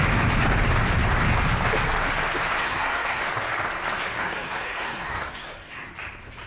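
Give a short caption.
Audience applauding in a concert hall.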